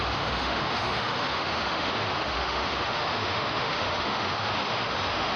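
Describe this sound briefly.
Steady rain falling.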